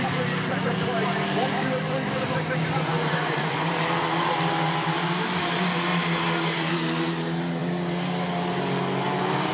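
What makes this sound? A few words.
race car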